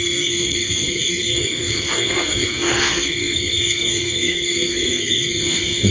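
Night chorus of crickets and other insects: steady high-pitched trilling, one note pulsing quickly, with a brief rustle about two and a half seconds in.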